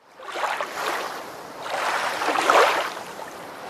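Lake water lapping and washing in swells that rise and fall, loudest about two and a half seconds in.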